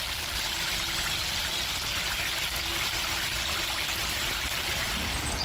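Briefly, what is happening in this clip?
Running water, like a stream or small cascade, making a steady rushing hiss that shifts in tone as it goes, with a few faint high chirps.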